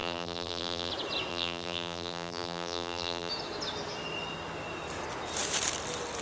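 Woodland birds singing: a quick trill in the first second or so, then scattered short chirps and sweeping whistled notes. From about five and a half seconds in, footsteps crackle on the dry forest floor as someone walks closer.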